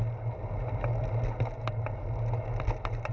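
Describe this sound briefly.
Ride noise picked up by a handlebar-mounted GoPro Hero 4 on a moving bicycle: a steady low rumble of wind and road vibration.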